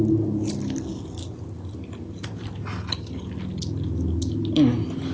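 A person chewing a mouthful of food, with soft wet mouth clicks, and a brief vocal sound near the end.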